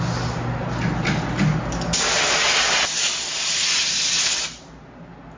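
Handheld blow gun on a coiled hose blasting compressed gas in a loud hiss to dry a freshly rinsed circuit board. The hiss starts abruptly about two seconds in, stops for about a second near five seconds, then comes back in a second blast.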